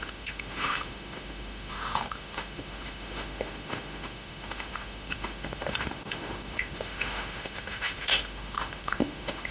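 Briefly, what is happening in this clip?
Frozen fruit ice being bitten and chewed: irregular crisp crunches and crackles of ice between the teeth, with a few sharper, louder bites.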